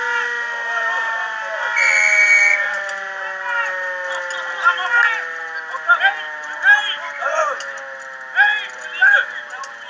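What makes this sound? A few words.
siren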